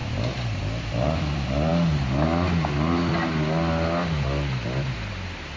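Arctic Cat Wildcat Sport XT side-by-side's engine revving up and down again and again as it crawls over rocks in a creek bed, dying away about five seconds in. The creek's water rushes steadily underneath.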